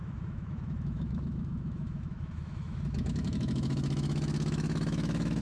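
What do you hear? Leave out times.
Car driving along a street, its engine and tyre noise mixed with wind buffeting the microphone.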